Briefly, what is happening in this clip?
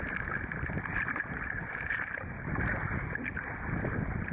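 Choppy water rushing and slapping along the hull of an Epic V8 surfski under way, with wind buffeting the microphone. Irregular splashes come from the paddle strokes and the chop.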